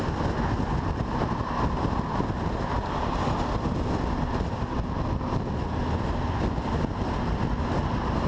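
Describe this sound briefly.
Motorcycle cruising at motorway speed, heard from on the bike: a steady rush of wind buffeting the microphone over the engine and road noise.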